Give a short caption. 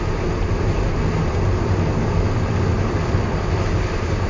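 Car driving along a road.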